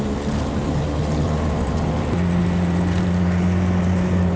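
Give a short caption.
Vehicle engine heard from inside the cab, running under load along the road.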